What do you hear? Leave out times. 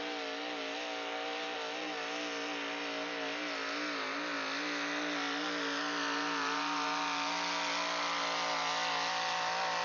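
Modified four-wheel-drive pulling truck's engine at full throttle, pulling a weight-transfer sled.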